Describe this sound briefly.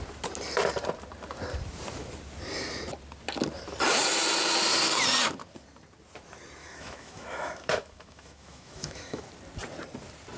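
Cordless drill driving screws into a wooden upright, in a series of short bursts.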